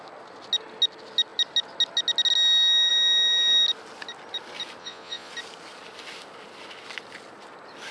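Teknetics Tek-Point metal-detecting pinpointer beeping in a high tone. The beeps come faster and faster and merge into one steady tone for about a second and a half, then cut off suddenly; a few fainter beeps follow. The rising beep rate is the probe closing in on a buried metal target, and the steady tone means it is right over it.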